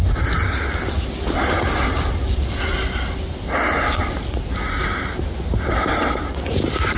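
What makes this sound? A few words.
footsteps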